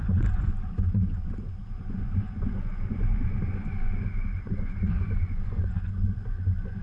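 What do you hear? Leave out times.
Strong wind buffeting the microphone in a low, uneven rumble, with choppy water slapping around a kayak.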